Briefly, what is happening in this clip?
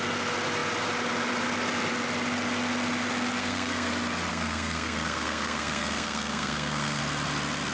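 Diesel engine of an old articulated wheel loader running steadily under load while it works into a pile of wheat grain.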